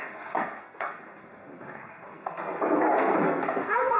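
Two sharp knocks about half a second and a second in, like a kitchen freezer or cupboard being opened. Then a louder rough noise starts about two and a half seconds in.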